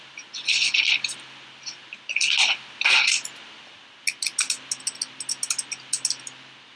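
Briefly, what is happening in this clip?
Computer keyboard typing and clicking, in quick irregular taps.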